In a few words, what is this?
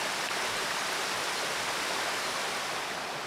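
waterfall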